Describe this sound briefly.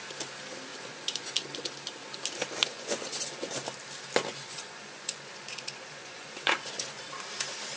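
Handling noise of plastic toy parts: irregular clicks, taps and knocks as the pieces of a plastic RC vehicle and its batteries are fitted by hand, over a steady hiss.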